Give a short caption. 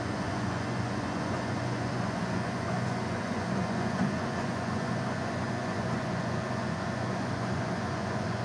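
Taylor C712 three-phase air-cooled soft serve machine running while serving: a steady mechanical hum and fan noise from its refrigeration and beater drive.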